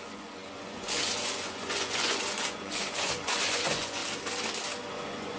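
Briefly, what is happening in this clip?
Hoover Breeze Evo upright vacuum cleaner running on carpet: a steady motor hum under a rushing airflow that swells and fades as the head is pushed back and forth.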